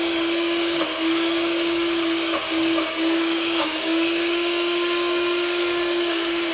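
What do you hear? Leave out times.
NutriBullet blender motor running at a steady pitch, blending frozen fruit, açaí packs and water.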